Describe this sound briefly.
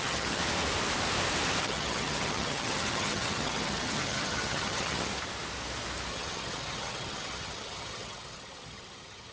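Heavy rain pouring down: a dense, steady hiss.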